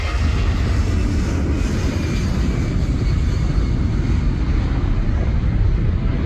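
Boeing C-17 Globemaster III's four Pratt & Whitney F117 turbofans at take-off power as the transport lifts off and climbs away: a loud, steady jet noise with a strong deep rumble.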